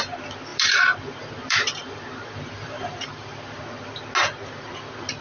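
Metal spoon clinking and scraping against a kadhai while stirring raw mango pieces in curry: about six sharp clinks at uneven intervals, a cluster of three in the first two seconds.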